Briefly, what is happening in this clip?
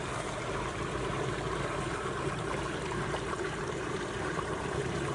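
Shallow stream water rushing and splashing over rocks, a steady flow spilling down a small cascade between boulders.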